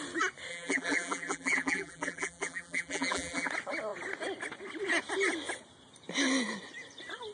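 A small flock of domestic ducks calling over and over in short, rapid quacks, several calls a second, with a brief lull about five and a half seconds in. The ducks are crowding round a person, taken by their owner to be hungry.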